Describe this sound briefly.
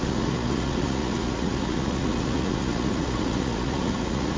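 Steady cabin running noise of a Nissan Diesel KC-UA460HSN city bus with a Fuji Heavy Industries 7E body: its diesel engine and drivetrain hum low and even.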